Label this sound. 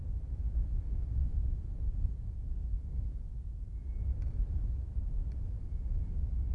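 wind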